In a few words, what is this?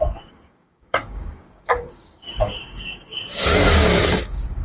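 sewing machine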